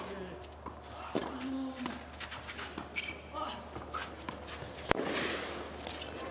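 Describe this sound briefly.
Tennis rally on a clay court.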